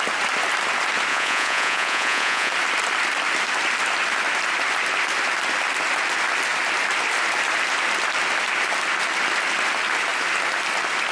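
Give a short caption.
Steady applause from a large audience, many people clapping at once.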